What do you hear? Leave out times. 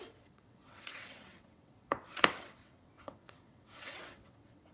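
Chef's knife slicing red peppers into thin strips on a plastic cutting board.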